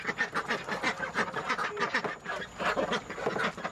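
A flock of domestic ducks quacking, many rapid short quacks overlapping without a break.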